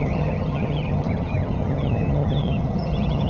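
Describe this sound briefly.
Wild turkey toms gobbling several times while strutting in display. Small songbird chirps and a steady low background noise run underneath.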